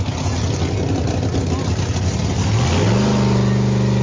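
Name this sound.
race car engine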